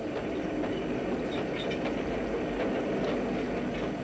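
Steady low rumble of a moving railway carriage, with a few faint ticks through it.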